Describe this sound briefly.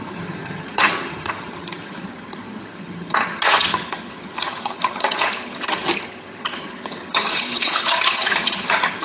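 Clear plastic shrink-wrap crinkling and crackling as it is peeled off a plastic surprise egg.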